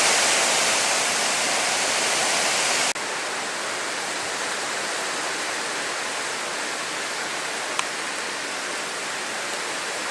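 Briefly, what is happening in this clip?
Steady hiss of heavy rain falling.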